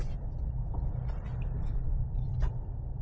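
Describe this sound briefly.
Microfiber towel wiping and buffing wax off a car's glossy painted body panels.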